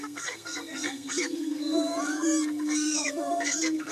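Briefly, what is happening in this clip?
Greater prairie chickens booming on a lek: a steady low booming from displaying males, with many short cackling and whooping calls rising and falling over it.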